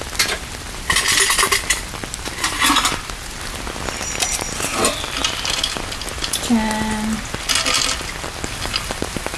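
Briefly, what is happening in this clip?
Steady heavy rain falling on a tent shelter.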